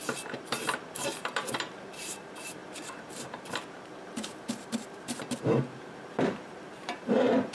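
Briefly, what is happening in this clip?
Irregular scraping and rubbing strokes as a 32 cm Audax loudspeaker's paper cone is cleaned during a foam surround replacement.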